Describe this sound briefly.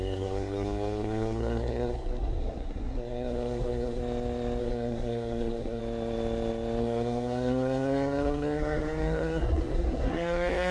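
Motorcycle engine heard onboard, its pitch rising and falling as the rider accelerates and rolls off through a run of bends.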